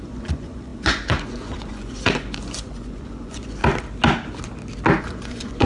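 A deck of oracle cards being shuffled by hand: about seven sharp, irregularly spaced taps.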